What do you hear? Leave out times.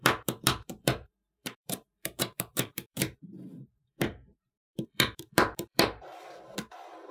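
Small magnetic steel balls clicking and snapping together in quick runs as they are pressed into place.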